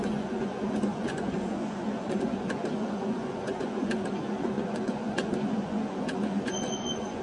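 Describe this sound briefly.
Video slot machine spinning its reels over and over.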